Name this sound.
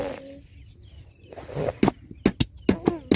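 sickle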